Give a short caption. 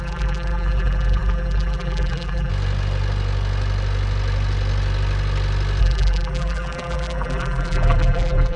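Kobelco mini excavator's diesel engine running steadily under load while its toothed bucket digs and scrapes through rocky soil, with a few sharp knocks and crunches of stone against the steel bucket.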